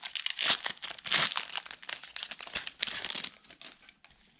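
Shiny foil wrapper of a trading-card pack crinkling and tearing as it is pulled open by hand and the cards are slid out, in several irregular rustling bursts over the first three and a half seconds.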